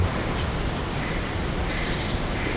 Różana, Różana, Poland - snoring gently
gently snoring in the tent